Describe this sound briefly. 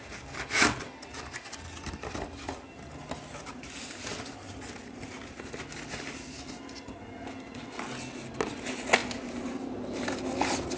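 Cardboard box being opened and unpacked by hand: flaps and packing rustling and crinkling, with scattered light taps. Quiet throughout.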